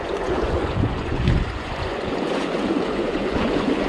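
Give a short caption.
Fast river water rushing and splashing around a wading angler's legs.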